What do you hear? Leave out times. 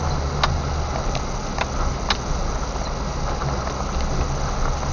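Car driving slowly along a rough dirt road, heard from inside the cabin.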